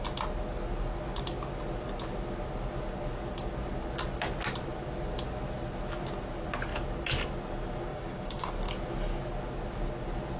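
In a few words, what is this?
computer keyboard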